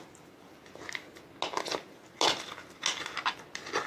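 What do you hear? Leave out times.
Thick yellow slime being peeled and pulled out of a plastic ice cube tray by hand: an irregular run of short, sticky crackles and pops.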